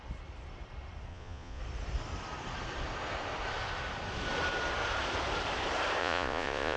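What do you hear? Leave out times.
Swiss Airbus A220-300's Pratt & Whitney PW1500G geared turbofans passing close on its landing roll.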